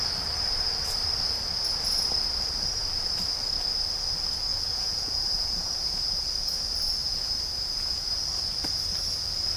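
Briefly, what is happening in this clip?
A chorus of bell crickets (suzumushi) singing steadily in one high, shrill band.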